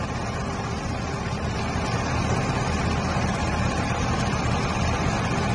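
Mercedes-Benz water tanker truck's diesel engine running as it moves slowly, with a steady hiss of water jetting from its front spray bar.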